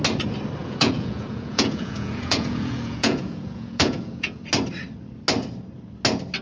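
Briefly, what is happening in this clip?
Hammer blows on the steel spring hanger and shackle of a truck's rear leaf spring while a new main leaf spring and bushes are fitted.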